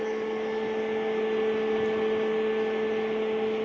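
Steady electrical hum, two constant tones an octave apart over a faint hiss, unchanging throughout.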